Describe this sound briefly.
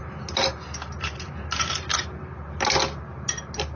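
Ice cubes dropped one by one into a tall empty drinking glass, each landing with a sharp clink, with smaller ticks as the cubes knock and settle. The first two clinks leave a brief ringing tone in the glass.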